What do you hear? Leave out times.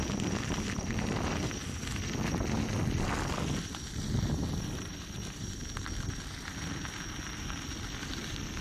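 Gotway MSuper3 electric unicycle riding along a gravel path: the tyre rolling over the gravel under a steady rush of wind buffeting the microphone, swelling and easing with the ride.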